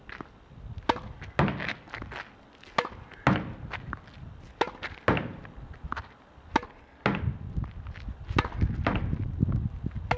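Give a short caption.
A tennis ball being hit hard against a practice wall in a continuous rally: sharp pops of the racket strings striking the ball, alternating with thuds of the ball hitting the wall and bouncing on the hard court, in a steady repeating rhythm.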